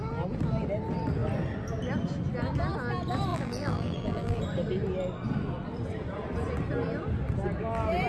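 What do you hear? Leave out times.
A basketball bouncing on a hardwood gym floor during play, with voices echoing around the hall.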